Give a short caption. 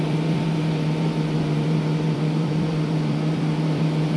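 Steady machine drone: a loud, unchanging low hum with fainter higher tones over a haze of noise.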